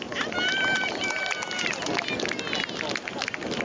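Scattered hand-clapping from a small crowd, with a high-pitched voice calling out in a long held shout from about half a second in, and fainter calls later.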